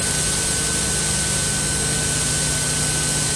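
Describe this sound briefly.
Steady hiss with a low hum and faint thin high whines, unchanging throughout: the noise floor of an old videotape soundtrack, with no other sound.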